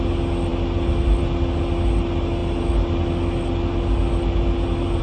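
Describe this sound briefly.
Distant jet airliner's engines running steadily at taxi power: an even hum with two steady tones over an uneven low rumble.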